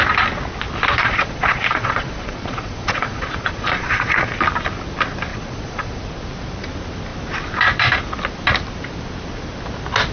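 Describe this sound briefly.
Paper-crafting handling sounds: cardstock and patterned paper rustling and sliding on the desk.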